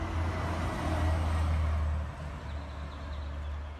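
Street traffic: a motor vehicle's engine rumbling close by, with road noise that swells about a second in and eases off after the midpoint.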